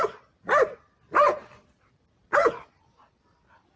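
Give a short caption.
A dog barking at a chicken in short, irregular groups of barks with pauses between.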